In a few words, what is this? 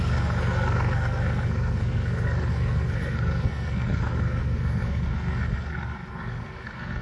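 engine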